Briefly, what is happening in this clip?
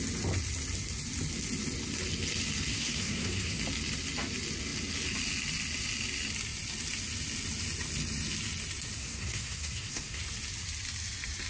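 Pork belly and sausages sizzling on a hot steel grill tray, a steady hiss with scattered sharp pops and clicks.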